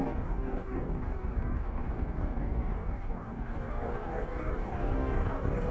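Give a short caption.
Motorcycle engine running under way, with heavy wind rumble on the bike-mounted microphone.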